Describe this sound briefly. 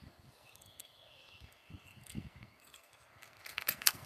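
A fixed-blade knife whittling a dry wooden stick.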